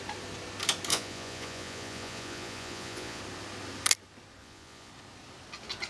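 Two light taps about a second in, a cat's paw and claws against the plastic grille of a window air conditioner, over a steady low hum. About four seconds in there is one sharp click, after which the hum suddenly drops away.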